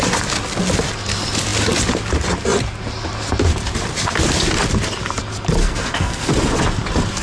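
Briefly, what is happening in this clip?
Cardboard boxes and plastic bags being shoved and shifted by hand in a dumpster.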